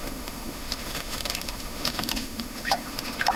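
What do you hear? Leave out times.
Light water splashing and dripping as a hand lets a hampala barb go into the water beside a boat, over a low steady hum.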